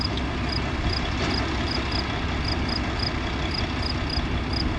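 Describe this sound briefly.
Workover rig machinery, its engine running steadily, with a faint regular high-pitched ticking throughout.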